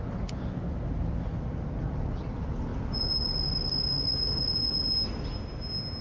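Street traffic rumbling steadily. About two and a half seconds in, a vehicle's brakes give one high-pitched squeal that holds steady for about three seconds and then fades.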